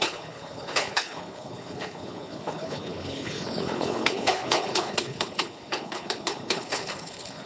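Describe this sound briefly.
Hammer blows on steel parts: short clusters of sharp metallic strikes.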